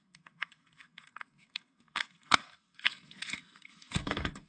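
Plastic shell of an HO-scale Life-Like model locomotive being pried off its chassis with a plastic pry tool: a string of small clicks and snaps, one sharper snap about two and a half seconds in, then a duller knock and rustle near the end as the parts are handled.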